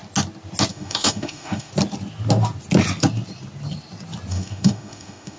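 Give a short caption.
Irregular light clicks and taps of plastic parts and wires being handled and pressed into place in the open plastic housing of an electric drill.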